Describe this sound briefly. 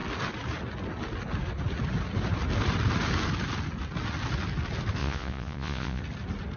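Strong mountain wind buffeting the camera's microphone.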